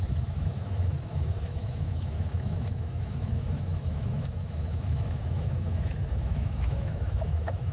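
Wind rumbling steadily on the microphone of a camera carried on a moving bicycle, with a steady high hiss over it.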